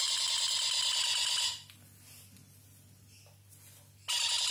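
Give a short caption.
Oriental dollarbird (tengkek buto) chattering.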